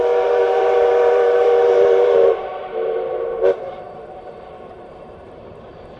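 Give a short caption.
A few sharp knocks.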